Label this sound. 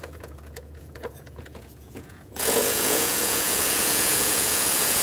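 power ratchet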